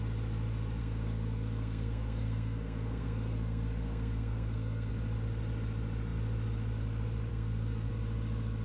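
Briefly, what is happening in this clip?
Engine of road-paving machinery running at a steady speed, an even low drone.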